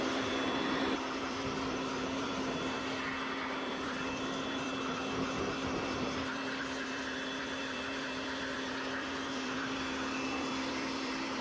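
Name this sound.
blower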